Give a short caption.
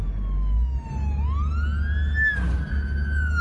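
Fire truck siren wailing.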